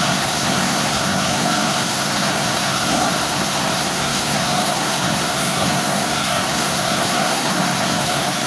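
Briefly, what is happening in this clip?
Tractor engine running at a steady speed, with no rise or fall in revs.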